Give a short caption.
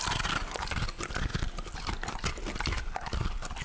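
A large dog chewing raw meat and bone right at the microphone: a steady, rapid run of wet crunches, clicks and smacks as it bites and gnaws.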